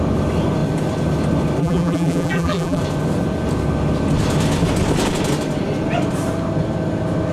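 Cabin ride noise of a 2002 Blue Bird CS transit bus with its Cummins ISC inline-six diesel engine: a steady rumble of engine and road with a thin steady whine over it, and the body rattling more about halfway through.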